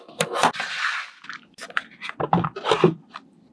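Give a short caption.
Small magnetic balls clicking together as they are pressed into place by hand, in irregular sharp clicks with a few stretches of denser rattling.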